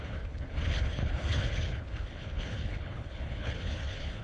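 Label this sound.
wind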